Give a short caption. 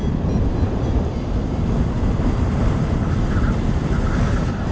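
Strong wind buffeting the microphone of a camera carried by a paraglider pilot in flight: a steady low rumble of rushing air.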